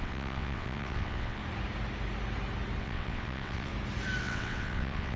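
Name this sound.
truck engine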